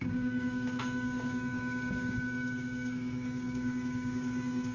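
MakerBot Replicator 2X build platform on aluminum Z-axis arms with bearings, driven down by its stepper motor: a steady whining hum that starts suddenly and cuts off about five seconds later.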